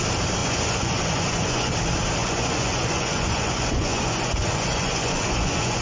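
Steady low hum of a running engine, with two short thumps about four seconds in.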